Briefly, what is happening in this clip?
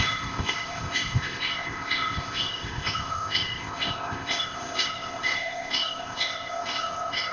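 Steam locomotive approaching with a train.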